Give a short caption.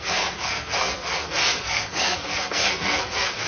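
Hand sanding with a long sanding board on a cedar-planked dinghy hull patched with fairing compound.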